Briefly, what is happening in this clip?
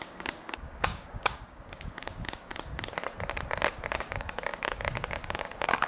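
Fingertips tapping fast and irregularly on small handheld objects, a dense patter of light clicks.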